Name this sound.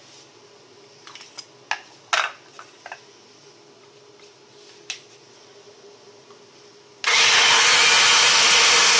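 blender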